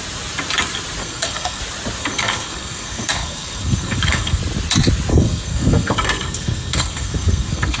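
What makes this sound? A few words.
bamboo sculpture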